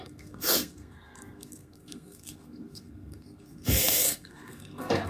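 A person eating spicy cheese hot-chicken ramen makes short, sharp, noisy in-breaths, the loudest about four seconds in. Faint small clicks of chopsticks in the bowl come between them.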